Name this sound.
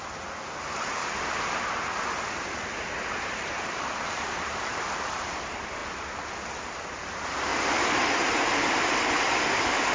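river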